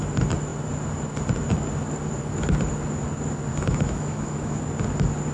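Fingers tapping on the cover of a paper dot-to-dot book: scattered soft taps, about one a second, sometimes two close together. A steady faint high-pitched whine and low hum run underneath.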